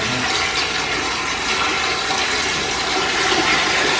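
Garden hose pouring water into a toilet bowl: a steady rush and splash as the bowl fills. With the water supply cut, the bowl is being filled from the hose so that the volume of water overpowers the trap and makes the toilet flush.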